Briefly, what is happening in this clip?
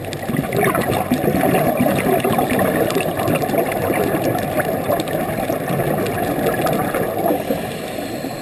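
Muffled underwater bubbling and gurgling heard through a camera's dive housing, typical of a scuba diver's exhaled regulator bubbles.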